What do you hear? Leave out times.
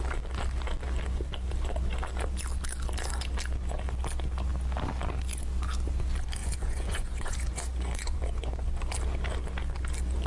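Close-miked mouth sounds of a person chewing soft braised chicken and rice: wet smacks and clicks of biting and chewing, irregular and continuous, over a steady low hum.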